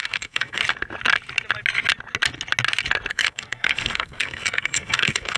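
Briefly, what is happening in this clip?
Rapid, irregular knocks, slaps and scrapes on wooden pier deck boards as a freshly landed tautog flops on the planks.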